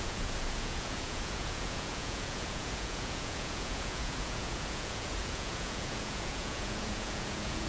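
Steady hiss of background noise on the narration recording, with no other sound.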